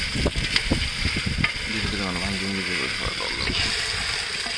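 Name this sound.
frying food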